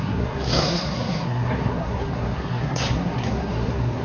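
Soft breathing through the nose and faint lip sounds of a kiss in a quiet room, with a breathy hiss about a second in and two short ones near the end.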